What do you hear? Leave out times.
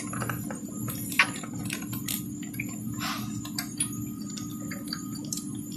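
Scattered light clicks and taps of a spark plug being handled and threaded back into its hole by hand, over a steady low hum.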